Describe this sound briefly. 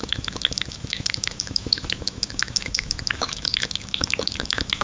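Close-miked ASMR trigger sounds: a fast, irregular stream of crisp, wet clicks made at the microphone.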